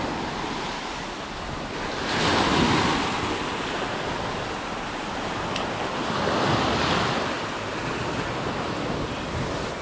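Sea waves breaking on a beach, swelling up twice about four seconds apart, with wind on the microphone.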